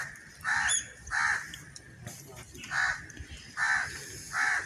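A crow cawing, six short caws with a pause of about a second and a half midway.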